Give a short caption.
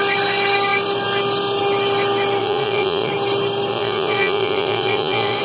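Spindle of a Works B CNC router running steadily as it cuts a wooden shelf panel: a constant whine over an even cutting noise.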